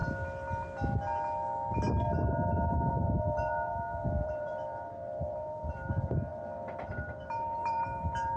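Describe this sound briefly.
Wind chimes ringing in gusty wind, several overlapping tones struck again and again and ringing on, over the low rumble of wind gusts that swell and fade.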